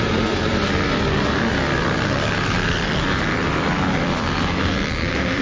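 A pack of motocross dirt bikes revving hard together, many engine pitches rising and falling over one another as the riders leave the starting gate and climb away.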